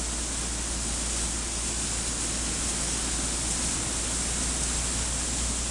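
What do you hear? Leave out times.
Steady rush of water churning between a fast boat's hull and the side of a large ship, over a deep steady rumble, with no breaks or distinct events.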